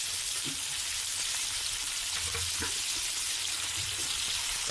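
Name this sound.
frying food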